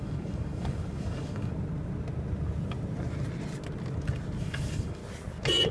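A Nissan Navara D22's 2.5-litre turbo-diesel engine idling steadily, heard from inside the cab. Near the end the truck's horn gives two short toots, the loudest sound.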